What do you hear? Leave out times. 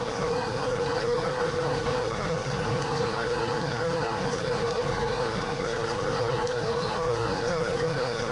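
Steady electrical hum with a constant mid-pitched whine over low buzzing tones, and a few faint clicks.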